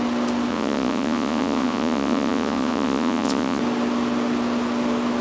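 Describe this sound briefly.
Steady electrical hum of a running motor, with one strong constant low tone and fainter tones above it.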